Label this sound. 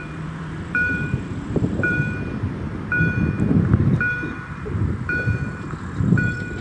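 level crossing signal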